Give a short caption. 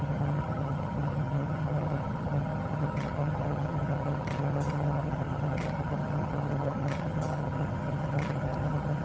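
Steady low background rumble.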